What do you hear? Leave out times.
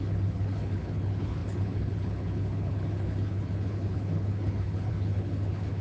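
Front-loading washing machine in a wash cycle, its drum tumbling wet laundry so that water sloshes in soft, evenly repeating swishes over a steady low hum.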